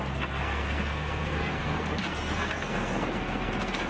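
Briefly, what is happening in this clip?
Heavy machinery running steadily, with wood cracking and splintering as logs are fed into a drum wood chipper's rotating toothed drum.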